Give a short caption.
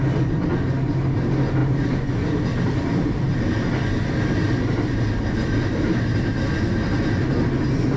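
A JR E235 series electric train running at speed between stations, heard from inside.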